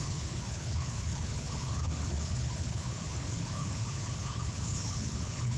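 Outdoor background noise: a steady low rumble, with a faint high chirp about five seconds in.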